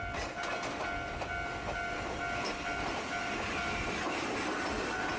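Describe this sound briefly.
Ichibata Electric Railway 3000 series two-car electric train, a former Nankai 21000 series, pulling away and passing close by with its wheels clattering over the rail joints.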